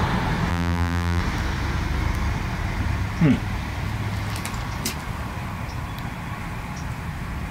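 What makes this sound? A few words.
fire crackling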